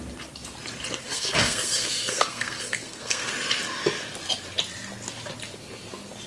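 Close-up chewing and biting sounds of two people eating chicken wings and pizza, with irregular clicks and smacks and a louder burst about one and a half seconds in.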